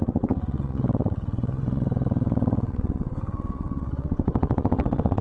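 Royal Enfield Bullet Classic 350's single-cylinder engine thumping as the bike rides off, its steady beat picking up and growing louder about four seconds in as the rider opens the throttle.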